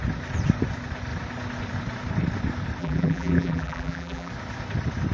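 Conveyor and truck machinery running with a steady low engine-like hum, with irregular low thuds and knocks.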